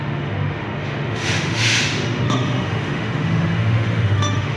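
Bank ATM giving two short beeps about two seconds apart as its buttons are pressed, over a steady low hum. A brief hiss comes a little before the first beep.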